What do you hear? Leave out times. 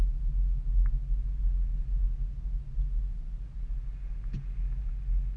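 Steady low rumble of a vehicle driving over a slushy, rutted road.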